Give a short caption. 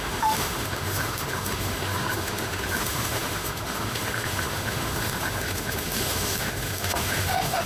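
Food sizzling and frying in a black iron kadai over a wood fire, stirred with a metal ladle.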